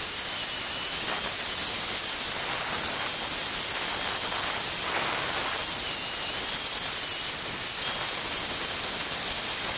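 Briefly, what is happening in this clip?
Angle grinder with a wire cup brush scouring red paint off a 20 kg anvil, running at full speed with a steady hum under the brush noise.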